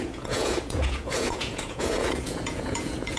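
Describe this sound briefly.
Wooden chopsticks clicking and scraping on a ceramic plate, in many quick irregular taps, as rice is gathered up and pushed into the mouth. Several short stretches of eating noise come between the taps.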